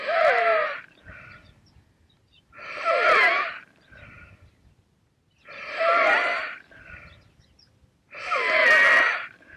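Inspiratory stridor heard without a stethoscope: four loud, harsh, high-pitched breaths in, each about a second long and about three seconds apart, with quieter breaths out between them. It is the sign of a narrowed, obstructed airway.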